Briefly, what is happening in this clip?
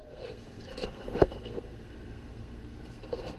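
A cordless drill running in several short bursts, drilling and driving a deck screw at an angle into a wooden board.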